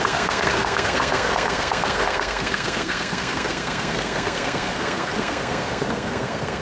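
Airflow hiss in the cockpit of a Blanik L-13 glider in flight, with a fast even ticking of about four a second and a faint steady tone that stop about two seconds in. The hiss then fades slowly away.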